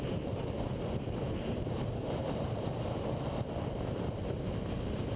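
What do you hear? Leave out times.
Steady in-car noise from a 2008 Subaru Impreza 2.5i at speed on track: its 2.5-litre flat-four engine under a dense wash of road and wind noise, with no clear rise or fall in engine pitch.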